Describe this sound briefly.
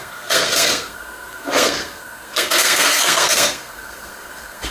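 Dishes and cutlery clattering on a kitchen table: a string of short knocks and clinks.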